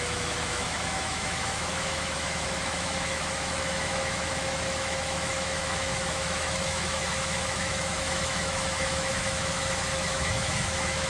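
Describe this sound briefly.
Heavy construction machinery's diesel engine running steadily under load.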